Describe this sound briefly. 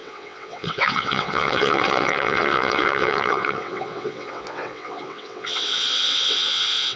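Scuba diver breathing through a regulator underwater.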